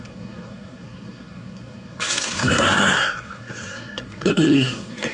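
A man who has just gulped water after spicy food lets out a long, loud breathy exhale about one and a half seconds in, then clears his throat harshly near the end, his mouth burning from the chili heat.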